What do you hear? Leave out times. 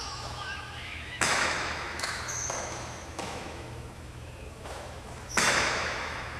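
Jai alai pelota striking the court walls during a rally: sharp cracks that echo through the big hall.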